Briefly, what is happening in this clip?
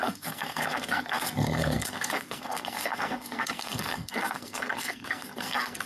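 Litter of newborn pug puppies nursing: a busy run of small wet suckling clicks and smacks, mixed with little squeaks and grunts from the pups.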